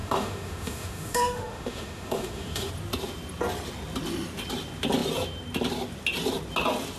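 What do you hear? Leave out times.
Metal ladle stirring and scraping chili bean paste sauce around a wok, with the sauce sizzling in oil.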